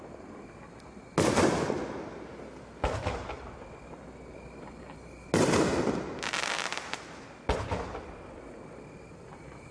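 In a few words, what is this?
fireworks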